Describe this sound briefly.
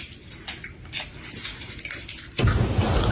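Scattered light clicks and taps.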